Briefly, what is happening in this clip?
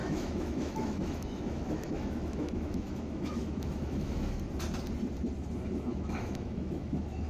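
Passenger railway coach rolling along the track, heard from inside the car: a steady rumble of wheels on rail.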